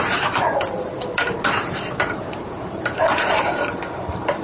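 A spoon stirring dumplings in simmering coconut milk, scraping along the bottom of the pan so nothing sticks, with several sharp clinks against the pot. The scraping comes at the start and again about three seconds in.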